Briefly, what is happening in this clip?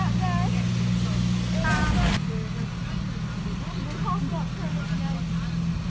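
Bus engine droning steadily, heard from inside the passenger cabin.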